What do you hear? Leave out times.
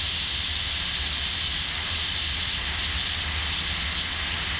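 Car driving at track speed, heard from a hood-mounted camera: a steady rush of wind over the microphone with a low engine and road rumble underneath.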